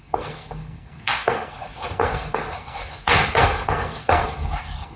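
Chalk writing on a blackboard: a run of short, irregular strokes, quiet next to the surrounding speech.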